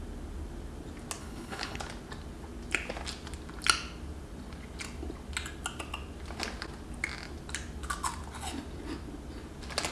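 Crunchy orange puffed snack being chewed, faint irregular crunches, with the plastic snack bag crinkling near the end as a hand goes into it.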